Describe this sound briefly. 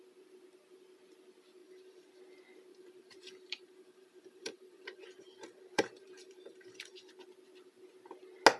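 Small clicks and taps of wire ends and a small screwdriver being worked at a timer relay module's screw terminals, over a steady low hum.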